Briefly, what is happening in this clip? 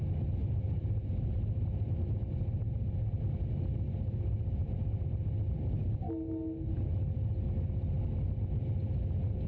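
A train running with a loud, steady low rumble and a constant whine.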